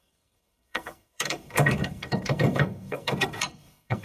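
Steel ball mount shank being pushed into a trailer hitch receiver. There is a small click about a second in, then about two seconds of metal-on-metal scraping and clanking as it slides home.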